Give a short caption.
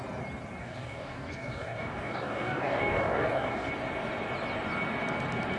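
Jet airliner engines at takeoff power during the takeoff roll.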